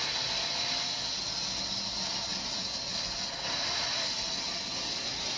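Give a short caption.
Large sawmill band saw cutting lengthwise through a log slab: a steady hiss of the blade running through the wood.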